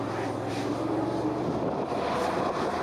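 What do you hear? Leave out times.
Hovercraft's 160 hp thrust engine and propeller running steadily as the craft moves over sand.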